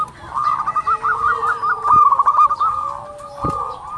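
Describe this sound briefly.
Zebra doves (perkutut) cooing.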